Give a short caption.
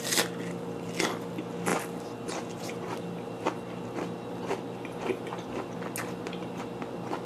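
Close chewing of a mouthful of vinegar-cured mackerel (shime saba) on raw onion with sliced green onion, the crisp onion crunching in quick, irregular crunches.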